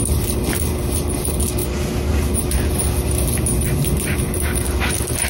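A Cavalier King Charles spaniel on a fetch run, its collar tags jingling as quick little clinks that gather near the end as the dog comes in close with its toy.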